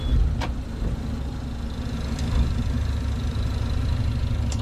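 Sailing catamaran's engine running at idle: a steady low rumble, with a sharp click less than half a second in and another near the end.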